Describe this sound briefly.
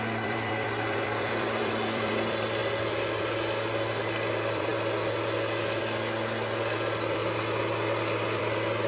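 Gas-powered backpack leaf blower running steadily at working throttle, its engine drone mixed with air rushing from the blower tube.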